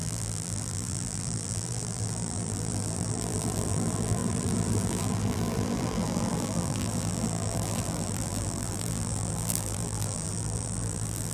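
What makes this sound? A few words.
insects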